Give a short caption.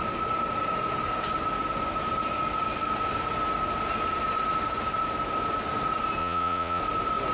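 Heinrichsglück H50 welding positioner's electric tilt drive and gearing running as the table tilts: a steady high whine over a constant noisy hum.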